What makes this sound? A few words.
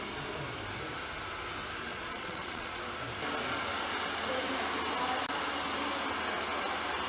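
hair dryer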